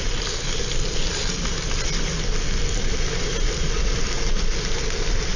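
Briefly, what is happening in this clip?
Back bacon rashers sizzling in a frying pan on a portable stove, with gusting wind rumbling on the microphone.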